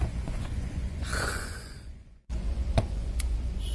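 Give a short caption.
Wind rumbling on a phone's microphone, with a few sharp knocks and scuffs of shoes and hands on concrete walls during parkour climbs and vaults.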